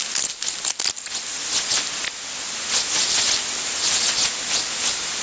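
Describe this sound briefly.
Outdoor sound played back twenty times too fast: a busy string of short high clicks and ticks over a hiss.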